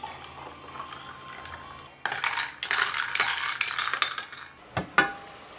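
Long metal spoon stirring ice cubes in a glass mason jar of a dark iced drink: a dense run of clinks and rattles in the middle, after lighter clinks of liquid being poured over the ice at the start. Two sharp taps follow near the end.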